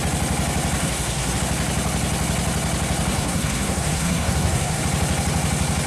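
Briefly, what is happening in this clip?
Large log band saw running steadily as its vertical blade rips a teak log lengthwise into a slab.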